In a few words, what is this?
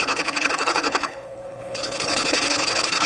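wood lathe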